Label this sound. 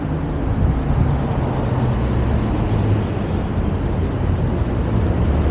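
traffic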